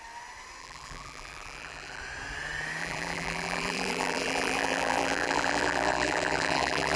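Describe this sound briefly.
Electric RC helicopter spooling up.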